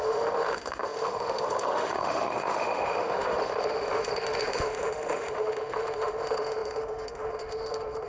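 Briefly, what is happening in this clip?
Chunks of ice skittering and sliding across thin, clear lake ice: many clicks and knocks.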